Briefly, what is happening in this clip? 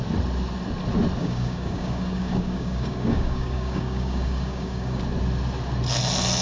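A boat's outboard engine running steadily, with a big-game fishing reel whirring in three stretches.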